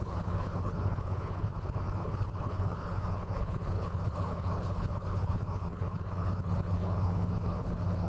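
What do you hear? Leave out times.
DHC-2 Beaver's Pratt & Whitney R-985 Wasp Junior nine-cylinder radial engine and propeller droning steadily in cruise flight, heard from inside the cockpit.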